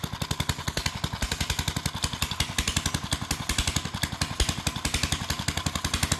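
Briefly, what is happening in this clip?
1946 Fairbanks Morse Z Style D 2 HP single-cylinder, magneto-fired, throttle-governed engine running steadily on its own, firing evenly throughout; its camshaft bearing is in need of attention.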